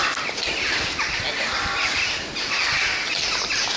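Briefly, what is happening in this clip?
Woodland background of birds calling, with scattered footsteps and handling clicks on a dirt path.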